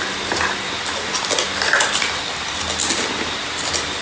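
People chewing and crunching food eaten straight from plates, heard as irregular small clicks and crackles.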